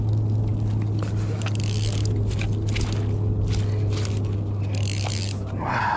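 Scraping and rustling of a fishing landing net and rod being handled, with small clicks, over a steady low hum that stops about five and a half seconds in. A brief louder rustle comes just after the hum stops.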